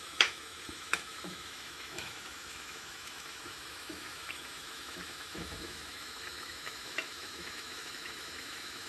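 Brown stew gravy simmering with a faint steady bubbling in a frying pan, while a metal spoon clicks sharply against the pan about half a second and half a second in, with a few lighter taps later, as gravy is basted over the fish.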